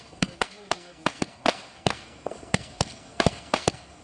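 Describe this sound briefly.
A 200-gram, 83-shot zipper fan cake (Pyro Packed Ripper) firing in rapid succession.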